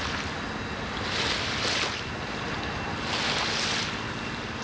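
Wind on the microphone with small waves washing against the shore, a hiss that swells about every two seconds over a steady low rumble.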